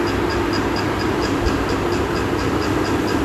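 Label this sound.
room noise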